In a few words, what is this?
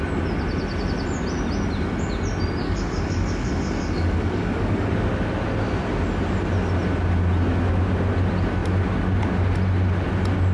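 train engine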